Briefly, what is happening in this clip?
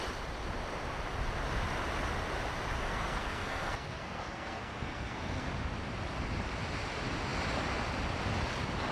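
Rough surf and breaking waves churning steadily, with wind buffeting the microphone.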